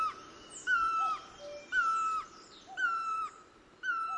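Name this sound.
bird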